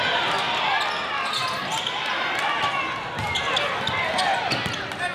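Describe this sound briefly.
Live sound of a basketball game in a gym: a basketball being dribbled on the hardwood floor, sneakers squeaking, and the crowd's chatter, all echoing in the hall.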